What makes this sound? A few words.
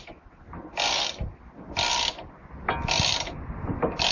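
ratchet wrench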